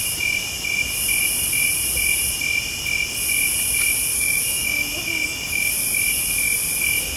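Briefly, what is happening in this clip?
Crickets chirping steadily in two overlapping rhythms.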